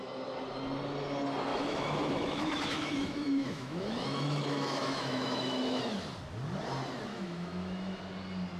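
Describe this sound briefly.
Mini jet boat's engine running hard on the river, the pitch climbing and dropping as it revs.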